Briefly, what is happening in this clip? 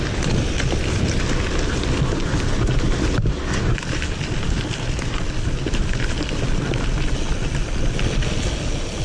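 Wind buffeting a GoPro's microphone on a moving mountain bike, with the tyres crunching over a gravel and dirt track and the bike rattling over the bumps.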